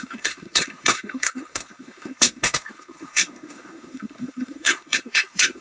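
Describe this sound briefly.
Metal spoon clinking and scraping against a glass baking dish while cauliflower and vegetables are tossed.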